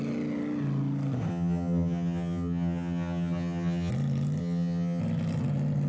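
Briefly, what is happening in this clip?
Lifted mud truck's engine revving through a mud pit, its pitch climbing and falling back repeatedly as the throttle is worked.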